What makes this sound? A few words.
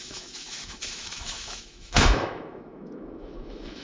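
shotgun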